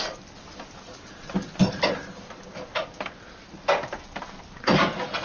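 Scattered light knocks and clicks, a few a second apart, as a squared log is handled and set on a band sawmill's bed.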